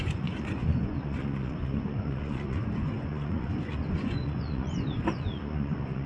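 A few short, high bird chirps, each falling in pitch, about four and a half seconds in, over a steady outdoor rushing noise.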